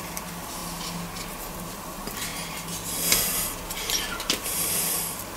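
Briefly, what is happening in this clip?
Wooden spoon scraping clarified butter out of a plastic tub and into a pan.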